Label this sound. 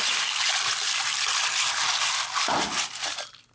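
crushed ice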